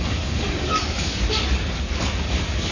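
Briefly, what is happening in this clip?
Freight train hopper cars rolling past at close range: a steady low rumble of steel wheels on the rails, broken by a few sharp clicks and clunks from the wheels.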